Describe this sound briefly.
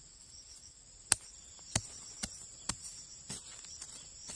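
Machete blade striking and scraping into dry, gravelly soil, digging a small hole: about six sharp, irregular strikes.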